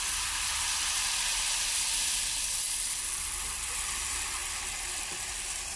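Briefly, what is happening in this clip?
Jalebi batter frying in hot oil in a kadhai.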